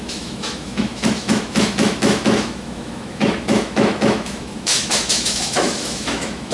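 Several quick runs of knocks or taps, about four or five a second, with a lone knock near the end.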